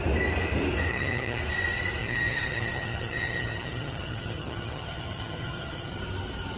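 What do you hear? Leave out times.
Tokyo Metro 8000 series subway train braking to a stop along the platform: a low wheel rumble that slowly fades as it slows.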